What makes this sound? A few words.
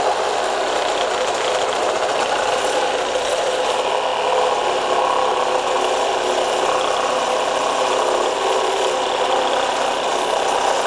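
reciprocating saw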